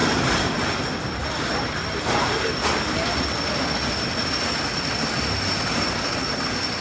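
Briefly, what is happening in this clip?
Wooden roller coaster train rolling out of the station and up the lift hill.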